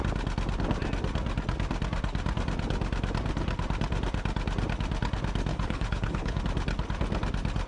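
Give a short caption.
1952 John Deere B's two-cylinder engine running, its exhaust firing in a rapid, even string of pops close to the microphone.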